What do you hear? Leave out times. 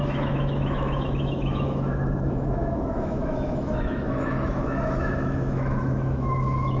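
A pack of deer hounds baying in the distance as they run, their drawn-out voices overlapping, over a steady low hum. Birds chirp and trill now and then.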